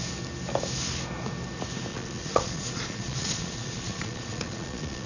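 Handling noises: rustles and a few sharp metallic clicks, the sharpest about two and a half seconds in, as parts and screws are handled while the dishwasher's controller assembly is fitted back into place.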